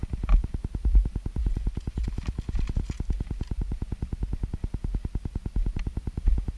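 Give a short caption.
Handling noise on the camera: irregular low thumps and knocks, with a few sharp clicks.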